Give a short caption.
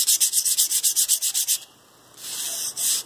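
A thin wooden strip being shaped by hand with a file or abrasive block.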